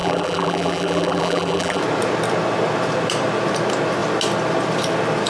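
Light metallic clicks and taps as the ignition coil and wire of an antique Briggs & Stratton 5S engine are handled, with two sharper clicks about three and four seconds in. A steady hum runs underneath.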